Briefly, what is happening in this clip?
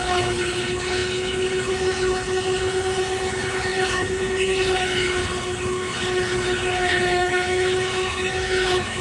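Table-mounted wood router running at a steady high whine while its bearing-guided bit cuts the edges of wooden paddle blanks, with a rough rasping hiss that swells and fades as the wood is fed past. The whine's pitch sags slightly at moments when the bit takes more load.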